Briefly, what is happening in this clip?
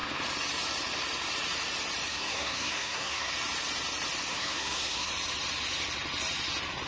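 Stationary single-cylinder diesel engine running steadily, driving a truck-mounted circular saw as a mahogany beam is ripped lengthwise through the blade.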